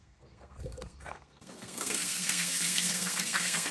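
Water from a garden hose pouring into an empty steel sealcoat tank. It is a steady splashing rush that starts about one and a half seconds in, with a low hum under it.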